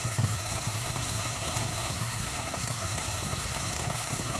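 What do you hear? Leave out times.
Electric toy's small motor and gears running continuously with a steady mechanical buzz, powered from a bench power supply.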